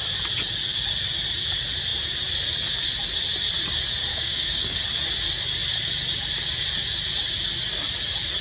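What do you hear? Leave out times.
Steady, unbroken high-pitched chorus of insects trilling.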